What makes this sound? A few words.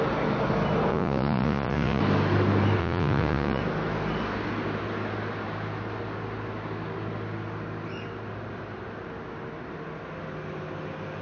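jet engine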